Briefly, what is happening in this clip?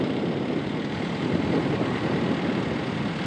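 A John Deere 6105E tractor's four-cylinder turbo diesel engine running steadily as the tractor is driven.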